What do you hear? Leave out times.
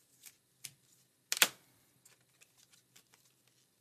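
Trading card and clear plastic card holder being handled: faint plastic rustles and light clicks.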